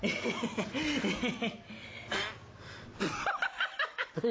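A young man's wordless voice sounds, then hearty laughter in rapid bursts during the last second and a half.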